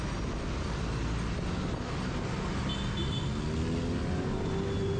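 Steady low rumble of street traffic, car and motorcycle engines, with one vehicle's engine note rising slowly in pitch about halfway through.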